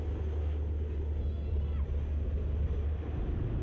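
Amphibious firefighting plane skimming the lake while scooping water: a steady deep engine rumble mixed with the rushing of the spray thrown up by its hull.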